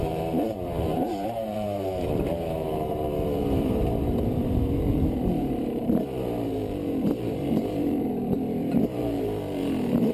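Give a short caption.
Small engine of an off-road vehicle running hard and revving up and down over and over on a dirt track.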